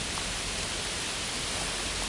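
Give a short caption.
Steady, even outdoor background hiss with a few faint ticks; no bird calls.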